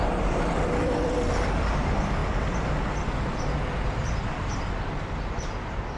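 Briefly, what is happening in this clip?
City street traffic: cars, buses and trucks passing with a steady low rumble.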